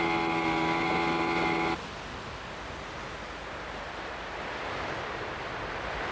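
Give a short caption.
Outboard motor of a D-class inflatable lifeboat running steadily under way.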